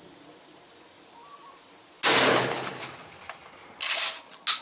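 A single 12-gauge shotgun blast from an Adler B230 straight-pull shotgun about two seconds in, ringing out briefly. Near the end come sharp metallic clacks as the straight-pull action is worked back and forward to chamber the next shell.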